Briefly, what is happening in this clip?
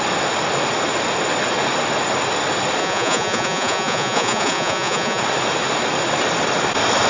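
Steady outdoor ambience: a soft, even rush of creek water filtering through rocks.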